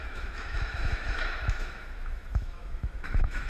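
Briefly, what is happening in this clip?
Rustling and muffled knocks from a body-worn action camera as the player moves, over a steady hum.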